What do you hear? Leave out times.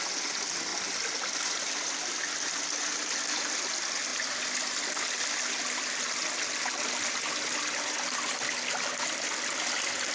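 Water from a rock garden fountain cascading down small stone steps and splashing into its pond: a steady splashing trickle.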